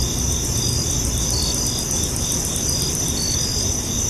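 Crickets chirping in a steady night chorus: a continuous high trill with short chirps repeating over it.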